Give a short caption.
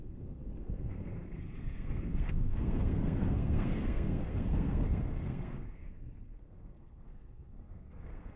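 Wind buffeting a camera microphone in paraglider flight.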